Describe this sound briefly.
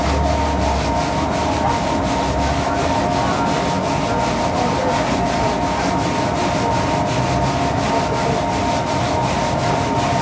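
A metal sheer yakh (Afghan hand-made ice cream) pot being spun by hand in a bed of salted crushed ice, grinding and scraping against the ice in a steady, rhythmic rub. The empty pot is being turned to chill it before the milk is poured in.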